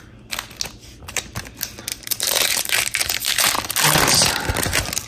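Upper Deck MVP hockey card foil pack being torn open and its wrapper crinkled by hand. Scattered crackles at first, then dense crinkling about halfway through, loudest near the end.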